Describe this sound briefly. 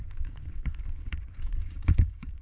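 Mountain bike rattling and thudding over a rough, rutted dirt trail at speed, with wind rushing on the microphone.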